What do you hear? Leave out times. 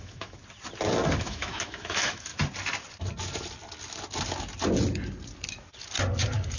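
Reflectix bubble-foil insulation crinkling as it is pressed up against roof rafters, with a handful of sharp staple-gun snaps fastening it.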